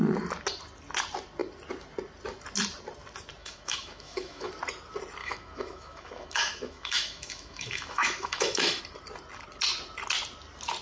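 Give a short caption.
Close-up eating sounds of biting and chewing stewed turkey in peanut butter soup.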